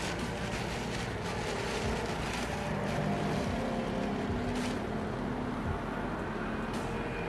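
Steady noise of road traffic alongside, with several brief rustles of a plastic shopping bag and clothing as hands dig through a motorcycle top box.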